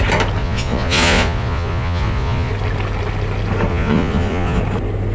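Pan of seafood, corn and squid simmering on the stove, a steady faint bubbling hiss over a low hum. A short, loud clatter of cookware comes about a second in, with a few light clicks around it.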